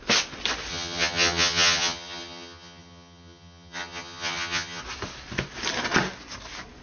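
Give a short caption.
Cardboard shipping box being opened and handled by hand: flaps and packing scraping, rustling and crinkling in a dense run of scratchy noises.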